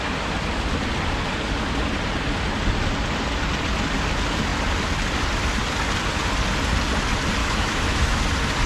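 Steady, even rushing of flowing water.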